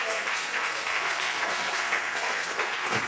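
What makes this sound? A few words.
applause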